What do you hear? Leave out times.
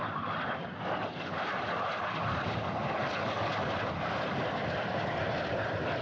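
Jet engine noise from Red Arrows BAE Hawk T1 trainers making low, high-speed flybys.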